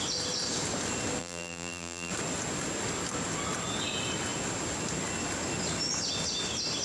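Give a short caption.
Rabbits chewing foraged leafy greens, with faint crunches and clicks throughout.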